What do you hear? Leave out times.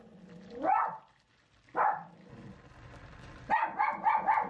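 Pet poodle barking over and over in short, loud yaps, irregularly spaced, some coming in quick runs of two or three.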